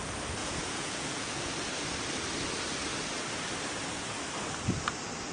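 Steady, even rushing noise, with two sharp clicks close together about four and a half seconds in.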